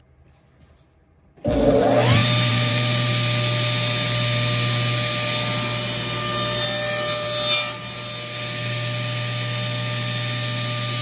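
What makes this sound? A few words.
table saw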